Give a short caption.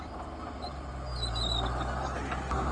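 Komatsu D31P crawler bulldozer's diesel engine working.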